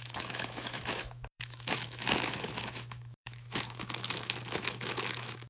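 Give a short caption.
Crinkly plastic chip bags being handled and packed tightly into a drawer, over a steady low hum.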